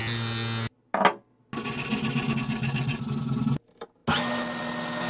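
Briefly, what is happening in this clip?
A quick run of short workshop clips, each cut off abruptly: machine tools and power tools running against metal, including a threaded steel shaft spinning against a rotating brush and a steel chisel held to a spinning wheel.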